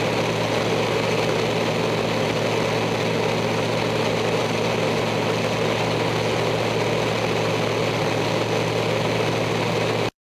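Extra 300L's six-cylinder Lycoming piston engine and propeller running steadily in flight, heard from inside the cockpit as a constant low drone. It cuts off suddenly near the end.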